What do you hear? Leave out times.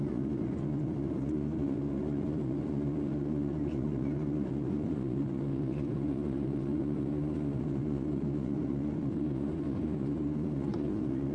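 Boeing 757 jet engines and rushing airflow heard inside the passenger cabin during the climb after takeoff: a loud, steady, low rumble that holds even throughout.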